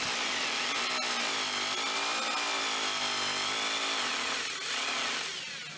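Hammer drill with a 6 mm masonry bit drilling into a wall. The motor starts suddenly and runs loud, its whine wavering in pitch as it bears down; it eases off briefly near the end, then runs up again.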